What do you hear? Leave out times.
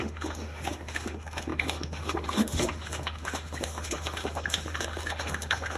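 Several Siberian Husky puppies lapping water from a metal bowl together: a fast, irregular run of wet laps and small splashes, over a steady low hum.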